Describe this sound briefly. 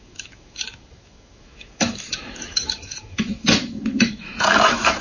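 Hot Wheels blister packs being handled: plastic bubbles and cardboard backing cards click and crinkle in a quick irregular series.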